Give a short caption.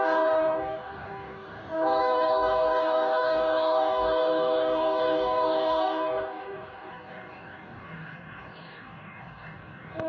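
Diesel locomotive air horn sounding a chord of several tones in the grade-crossing pattern: long, long, short, long.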